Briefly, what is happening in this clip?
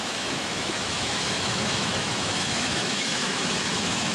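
Steady rushing noise with wind on the microphone.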